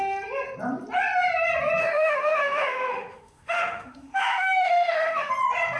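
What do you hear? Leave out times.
A dog whining and howling in three long calls, each sliding down in pitch.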